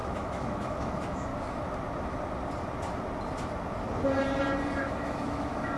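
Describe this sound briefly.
Ex-HST Class 43 power car's diesel engine running as a train rolls slowly past, its wheels clicking over rail joints.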